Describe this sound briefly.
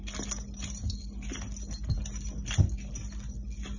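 A cat playing with a pompom wand toy: irregular light metallic jingling mixed with soft knocks and rustles of paws and toy against a leather couch.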